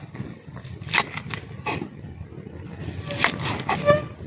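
Kitchen knife cutting on a wooden chopping board, with two sharp knocks of the blade meeting the board, about a second in and about three and a half seconds in, and a few softer cuts around them.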